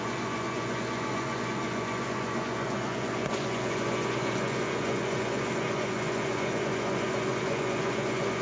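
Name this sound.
lathe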